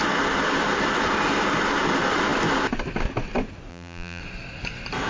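Steady hiss of background noise with a few faint clicks. About three seconds in it drops abruptly to much quieter for about two seconds, then the hiss comes back.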